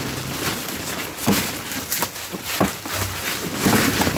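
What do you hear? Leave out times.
Cucumbers being hand-picked into a plastic bucket: rustling of the vines and leaves, with three sharp knocks.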